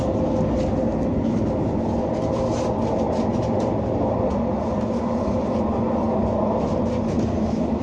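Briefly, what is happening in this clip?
Interior running noise of a CAF Urbos 3 tram in motion.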